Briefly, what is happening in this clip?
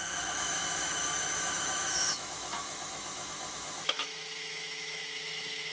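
Electric stand mixer whisking eggs and sugar in a steel bowl. After a few light knocks.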